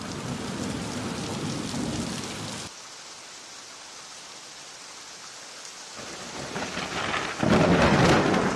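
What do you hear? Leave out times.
Steady rain hiss during a thunderstorm.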